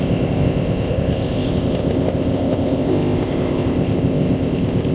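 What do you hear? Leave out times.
Harley-Davidson V-twin motorcycle engine running under way, its revs rising and falling through the bends, with a heavy low rumble.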